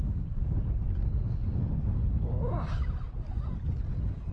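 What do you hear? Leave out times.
Wind buffeting the microphone on a boat at sea, a steady low rumble, with the sea and the boat underneath and a few faint ticks now and then.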